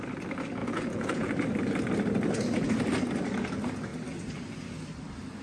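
Wheeled metal trolley rolling over a concrete warehouse floor, a rumble with rattling clicks that grows louder to a peak about halfway through and then fades away.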